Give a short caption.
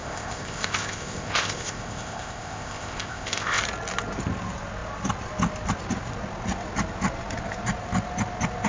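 Fabric shears snipping through fabric along a paper pattern.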